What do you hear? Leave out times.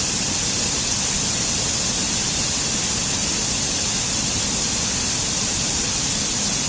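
Rushing stream water tumbling over rocks, a steady roar.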